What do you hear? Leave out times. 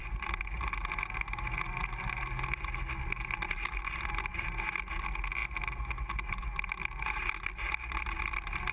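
ATV engine running steadily while the quad is ridden along a dirt trail, the engine note wavering slightly with the throttle.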